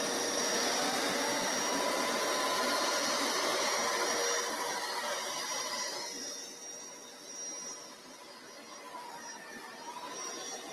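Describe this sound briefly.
Hoover Power Scrub carpet cleaner switched on: its motor spins up with a rising whine and runs loud and steady.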